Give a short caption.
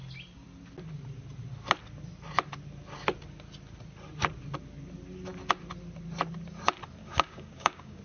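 Cleaver chopping on a wooden cutting board.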